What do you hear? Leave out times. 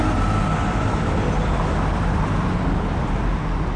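City street traffic: a steady hum of cars passing.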